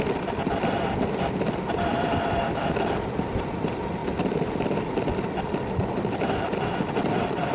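Sur Ron X electric dirt bike riding along a rough dirt road: steady rolling noise from the tyres and drivetrain, with scattered knocks and rattles over the bumps and a faint whine for about a second.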